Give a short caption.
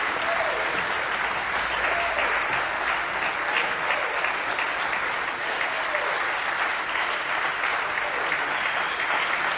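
Theatre audience applauding steadily.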